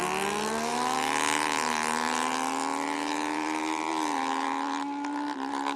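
Kawasaki Z1000 inline-four and a modified Yamaha Mio single-cylinder scooter accelerating hard away in a drag race. The engines rise in pitch, then hold at high revs, and the pitch dips briefly a few times.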